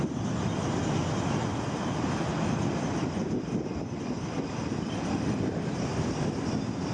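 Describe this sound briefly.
Container freight train's wagons rolling past, a steady rumble of wheels on the rails.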